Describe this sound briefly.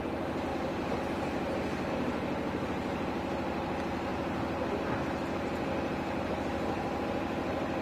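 A steady mechanical hum made of several held tones, unchanging in level, with a few faint clicks now and then.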